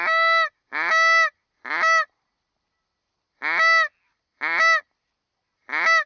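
Six Canada goose honks in two groups of three, each a short upward slide into a held higher note, with dead silence between them.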